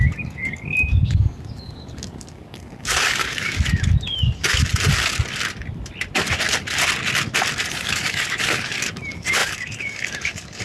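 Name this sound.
aluminum foil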